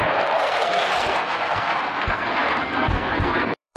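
Military jet aircraft flying overhead: a loud, steady jet roar, broken by a brief dropout near the end.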